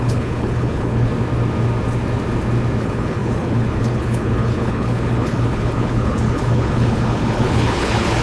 Light Rain and Thunder, New Haven, 2022-05-28 14.52.23
A light rain and some thunder recorded from the inside of my apartment, to a light open window on my Shure MV88. Unprocessed. Some cars passing by, rain receding.
field-recording, indoors, nature, storm, thunder, thunderstorm